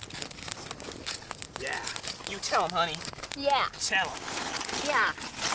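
Wood campfire crackling quietly with scattered sharp pops, with a few faint voices talking in the background.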